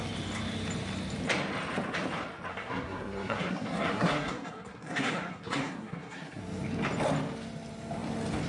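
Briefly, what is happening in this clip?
Excavator engine running under load while its hydraulic crusher jaws bite into concrete slabs.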